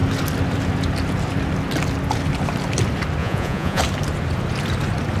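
A steady low engine hum with a few small scattered clicks and knocks.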